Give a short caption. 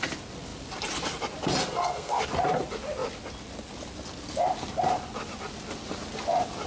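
Whole spit-roasted lamb being carved: short crunches and wet tearing as the knife cuts through crisp skin and meat.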